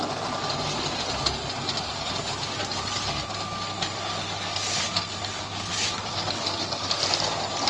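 Lego train running around its plastic track, a steady motor whine with scattered light clicks from the wheels and track.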